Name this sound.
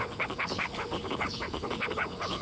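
bird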